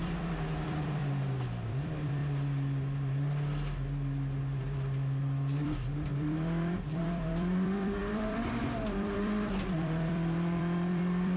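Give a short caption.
MINI race car engine heard onboard at racing speed.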